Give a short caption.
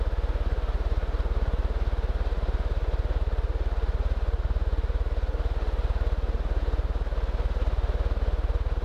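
Edison Model 224528 stamped-motor ceiling fan running, with a steady rush of air from the blades and a steady hum.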